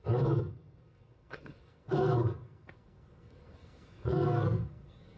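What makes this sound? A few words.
lion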